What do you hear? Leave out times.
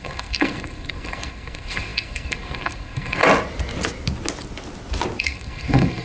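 Scattered quiet taps, clicks and crunches of food and kitchenware being handled.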